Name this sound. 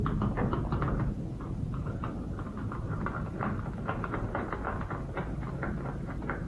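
screwdriver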